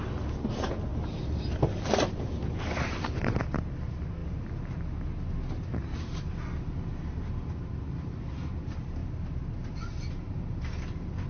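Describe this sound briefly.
Steady low rumble of an express coach's engine and road noise, heard from inside the passenger cabin.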